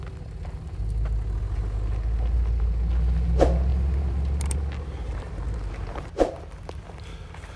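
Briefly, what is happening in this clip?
Land Rover Discovery 5 crawling slowly down a steep gravel track, its engine running low and steady and its tyres crunching and popping over stones.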